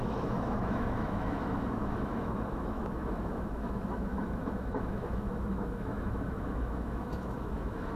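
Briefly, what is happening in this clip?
Double-stack intermodal freight train rolling past, a steady rumble of wheels on rail heard muffled from inside a stopped vehicle.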